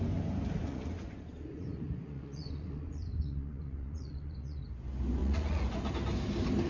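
Low, steady rumble of road traffic, with a few short high bird chirps in a quieter stretch in the middle.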